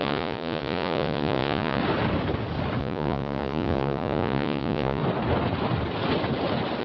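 Strong wind buffeting the microphone over a rough sea, with waves washing; a steady, dense rush with no let-up.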